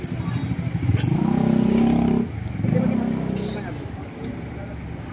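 A motor vehicle engine passing close by on a busy street, building to its loudest about one and a half seconds in and then fading, over street voices.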